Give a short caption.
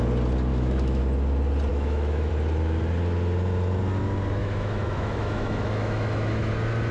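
Porsche 944's inline-four engine working hard through a rallycross run on loose dirt, revs rising and falling again and again with shifts and corners, over the noise of tyres on dirt. The owner feels the engine is still not running correctly under this kind of hard use.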